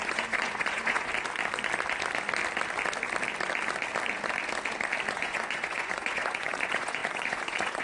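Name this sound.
applause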